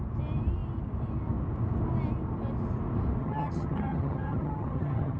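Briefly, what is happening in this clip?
Steady low rumble of a moving car heard from inside the cabin, with indistinct talking over it and occasional rustling of paper sheets.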